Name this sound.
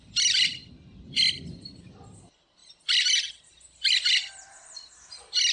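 parakeet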